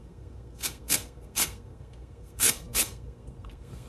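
Aerosol can of 2P-10 cyanoacrylate glue activator sprayed through its straw nozzle in five short hissing bursts, starting about a second in, to set the glue on a small part.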